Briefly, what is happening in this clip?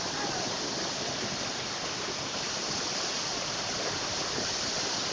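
Muddy floodwater from heavy rain rushing fast down a street, a steady torrent surging against a parked car.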